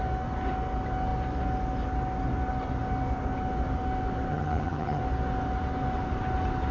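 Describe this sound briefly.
Steady low rumble of a distant vehicle, with a steady high tone above it.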